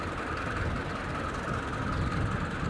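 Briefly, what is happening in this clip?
South African Class 35 diesel-electric locomotives (GE U15C) running.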